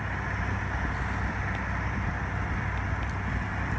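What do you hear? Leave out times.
Diesel engine of a McConnell-Marc 1000 four-wheel-drive tractor running steadily under heavy load as it pulls a KRAUSE Dominator through corn stalks on a primary tillage pass.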